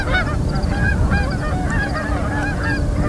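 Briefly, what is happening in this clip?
A large flock of Canada geese honking, many birds calling over one another without a break as they fly in and land on a field. A steady low rumble runs underneath.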